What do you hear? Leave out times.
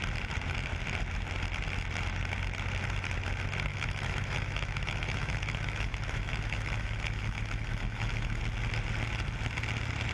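Onboard sound of a racing kart's single-cylinder four-stroke Briggs & Stratton Animal engine running hard at race speed. It is loud and steady, with its pitch dipping and rising slightly a few times.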